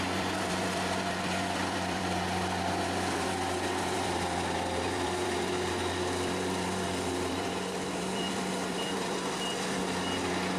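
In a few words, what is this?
combine harvester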